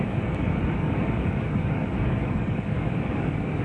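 Steady jet airliner cabin noise on approach: engine and airflow rumble heard from inside the cabin, heaviest in the low end, with a faint steady whine above it.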